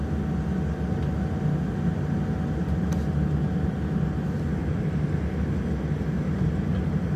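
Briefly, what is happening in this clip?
Jet airliner cabin noise heard from a window seat while the plane taxis: a steady low rumble of the engines and rolling.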